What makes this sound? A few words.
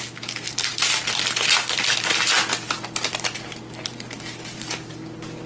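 card pack wrapper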